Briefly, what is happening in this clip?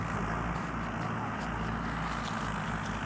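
Two Mahindra Arjun 555 tractors' diesel engines running steadily under heavy load, hitched in tandem to drag one mouldboard plough deep through the soil.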